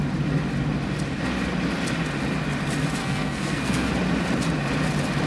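Car engine and road noise heard from inside the cabin of an old car driving along a road: a steady low hum with a few light rattles or clicks.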